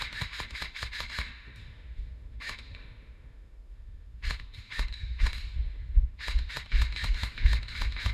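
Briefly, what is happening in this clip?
Airsoft rifles firing rapid bursts of shots.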